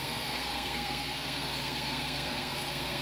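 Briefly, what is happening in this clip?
Large vertical band sawmill running continuously while a red oak log is fed through the blade.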